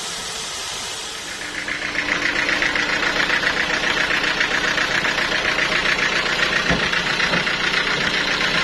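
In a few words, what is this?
sawmill engine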